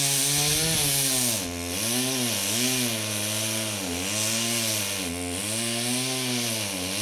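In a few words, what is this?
chainsaw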